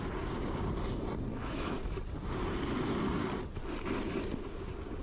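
Snowboard riding heard from a GoPro strapped low on the rider's leg: steady wind rush on the microphone mixed with the board scraping and sliding over packed snow, swelling and easing with the turns.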